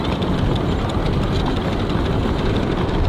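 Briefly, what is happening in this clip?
10¼-inch gauge miniature train passing close by.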